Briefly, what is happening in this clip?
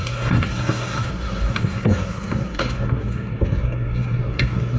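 Wooden spatula stirring and tossing vegetables in a wok, knocking and scraping against the pan a dozen or so times at irregular intervals, over a low steady hum.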